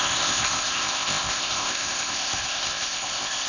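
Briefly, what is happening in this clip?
Eggplant pieces and meatballs in sauce sizzling and frying in a miniature wok, stirred with a small metal spoon.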